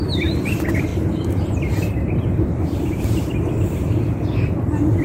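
Small birds giving a few short, high chirps now and then over a steady low rumble of outdoor background noise.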